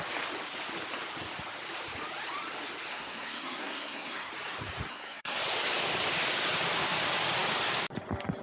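Steady rush of falling water, a waterfall in a rocky gorge. About five and a half seconds in it cuts to a louder, brighter rush, and near the end a few knocks like footsteps.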